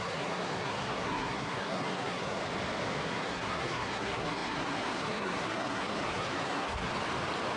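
Steady rush of river rapids, white water pouring over flat rocks.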